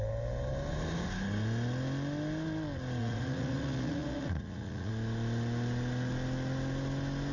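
Twin-turbo 3.0-litre V6 of a 2019 Maserati Levante GranSport under hard acceleration, heard close to the exhaust: the revs climb, dip at gear changes about two and a half and four and a half seconds in, climb again, and drop near the end.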